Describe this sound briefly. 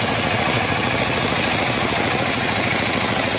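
Homemade bandsaw mill running steadily while its blade saws a teak log, a continuous machine drone with a high hiss.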